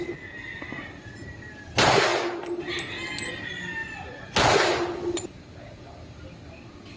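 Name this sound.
pistol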